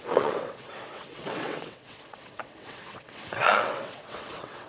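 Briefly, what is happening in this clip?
A man breathing hard through his nose and mouth.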